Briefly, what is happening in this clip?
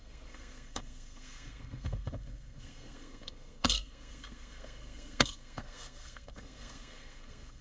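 Cabin sound of a 2007 Mitsubishi Lancer with the 1.6-litre 4G18 engine on the move: a steady low engine and road drone. Scattered sharp clicks and knocks from the cabin and suspension sound over the drone.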